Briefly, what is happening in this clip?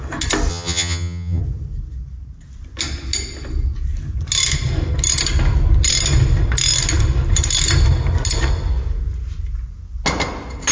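Ratchet wrench with a large socket clicking in quick runs as it turns the spindle nut on a Dexter trailer axle hub.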